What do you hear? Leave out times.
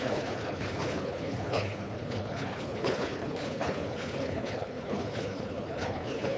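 Passenger coaches of the Tezgam express rolling out on the neighbouring track, wheels clacking over rail joints at irregular intervals, over the chatter of a platform crowd.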